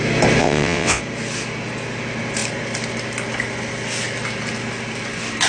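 Egg frying in a nonstick pan: a steady sizzle with a low hum under it and a few light clicks.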